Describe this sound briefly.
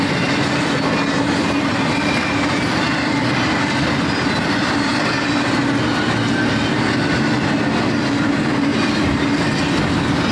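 Double-stack intermodal freight train rolling past, its well cars' wheels clattering steadily over the rails, with a faint high wheel squeal now and then.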